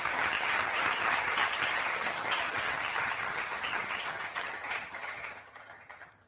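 Audience applauding with steady clapping, fading out near the end.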